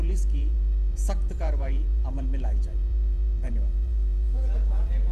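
Loud, steady electrical mains hum at about 50 Hz with a row of overtones, picked up in the press-conference microphone recording and drowning out everything else.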